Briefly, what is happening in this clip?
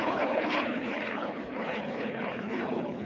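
Jet Waco taperwing biplane's engine running under power as it climbs through aerobatics.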